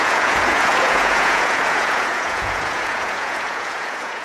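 Audience applauding, fading away over the last couple of seconds.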